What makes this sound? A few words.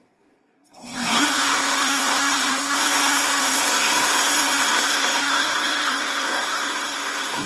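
router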